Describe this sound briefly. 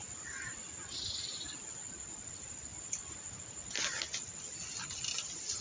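Steady high-pitched drone of insects, crickets or cicadas. A few faint clicks are scattered through it.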